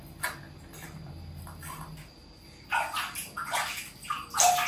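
Water sloshing and splashing in a plastic basin as a baby monkey is washed by hand: quiet at first, then a run of short splashes from about three seconds in.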